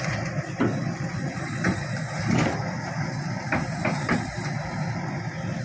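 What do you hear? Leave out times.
SANY SY135C crawler excavator unloading off a flatbed truck: its diesel engine runs steadily under a string of sharp metallic clanks, about seven, as the steel tracks creep backward over the truck's steel deck and ramps.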